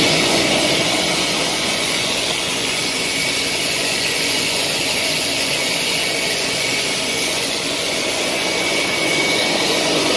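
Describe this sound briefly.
Homemade grain loader running steadily.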